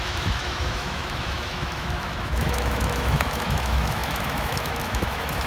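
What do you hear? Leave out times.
Outdoor background noise: wind rumbling on the microphone over a steady hiss of road traffic, with no distinct events.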